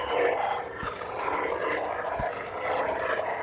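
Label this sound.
lightsaber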